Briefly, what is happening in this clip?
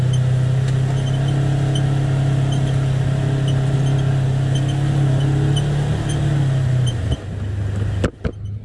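Polaris Ranger XP 1000's twin-cylinder engine running as the side-by-side drives, heard from inside the cab.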